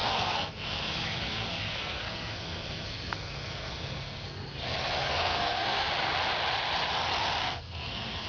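Eastern hognose snake hissing in its defensive display: a loud hiss of about a second, a softer hiss for several seconds, then another loud hiss of about three seconds that stops sharply.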